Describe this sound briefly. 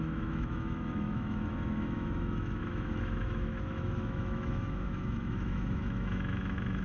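A racing hatchback's engine running hard under race load, heard from inside the cabin; its pitch climbs and drops again and again as it goes through the gears, over a constant rumble of road and drivetrain noise.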